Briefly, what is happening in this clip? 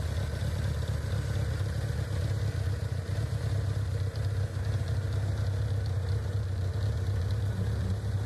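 Suzuki GSX750E's air-cooled inline-four engine idling steadily, its exhaust heard through the twin chrome mufflers.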